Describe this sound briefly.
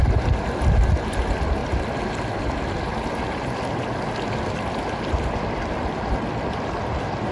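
Shallow river water running steadily over rocks.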